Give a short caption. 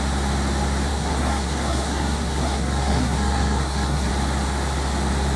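Light aircraft's piston engine and propeller running steadily in cruise, a constant low drone heard from inside the cabin.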